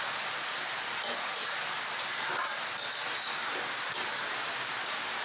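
Metal spatula stirring and scraping a thick dry-fish and potato bhuna in a metal karahi, with scattered clicks and scrapes against the pan over a steady sizzle of frying. The dish is being fried down dry and stirred so the spices don't stick to the bottom.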